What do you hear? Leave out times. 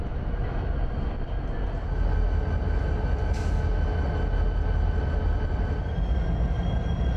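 Diesel locomotives idling.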